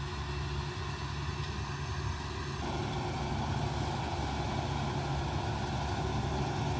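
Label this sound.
windrower engine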